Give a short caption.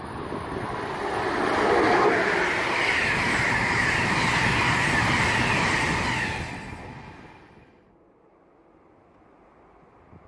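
Electric passenger trains passing through the station at speed.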